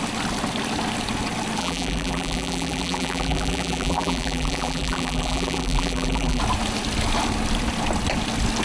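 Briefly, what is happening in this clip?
Water sloshing and lapping against the hull of a fishing boat, steady throughout, with a low hum underneath.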